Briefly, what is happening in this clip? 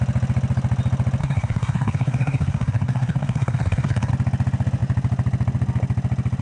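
Honda ATV engine idling steadily, with an even, rapid putter.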